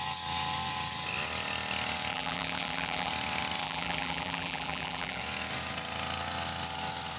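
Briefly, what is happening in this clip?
Brush cutter running steadily at high revs while clearing grass and undergrowth, a constant hissing whine.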